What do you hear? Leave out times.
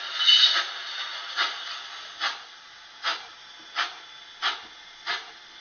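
Steam-engine chuffs from the sound decoder of a Gauge 1 model of a Prussian T3 tank locomotive, played through the model's speaker.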